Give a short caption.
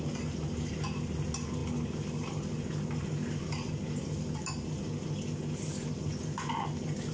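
Metal spatula stirring food in a frying pan on a gas stove: scattered clinks and scrapes of the spatula on the pan, over a steady low hum.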